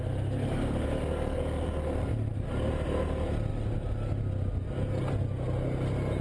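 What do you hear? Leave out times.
Yamaha Rhino side-by-side's single-cylinder engine running steadily while driving along a dirt track.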